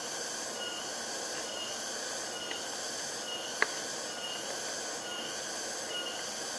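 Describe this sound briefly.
Insects chirping in a steady, rhythmic pulsing chorus, with a few sharp taps of a knife on a wooden cutting board.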